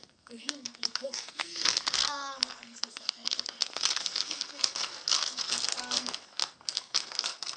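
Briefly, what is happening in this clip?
The crinkly packaging of a 25-piece pack of toy army soldiers being torn open and handled by hand, in repeated bursts of crackling crinkles. A child's voice makes sounds without clear words in between.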